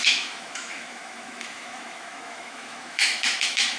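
Tarot cards being handled on a table: a few short clicks and card slides at the start, then a quick run of about four more clicks near the end.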